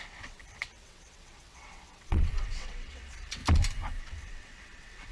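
Metal clunks and knocks from a long-handled wrench and socket on the front suspension bolts under the car: a light knock about half a second in, two loud clunks about 2.1 and 3.5 seconds in, the second a quick double knock, and a softer thump near the end.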